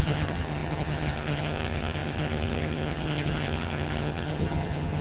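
Wind buffeting the camera's microphone, a steady low rumble with a hiss over it.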